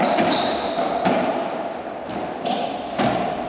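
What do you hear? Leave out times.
Racquetball play.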